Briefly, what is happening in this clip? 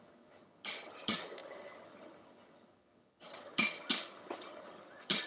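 Lengths of timber knocking and clattering as they are handled: a string of sharp knocks, each with a brief ring, in irregular clusters.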